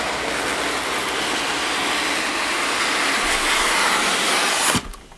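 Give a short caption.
Cardboard sliding on cardboard.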